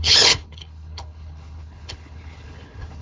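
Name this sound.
power drill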